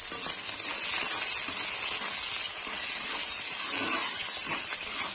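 Chopped onion and green capsicum sizzling in hot oil in a kadai, a steady hiss just after they have gone into the pan.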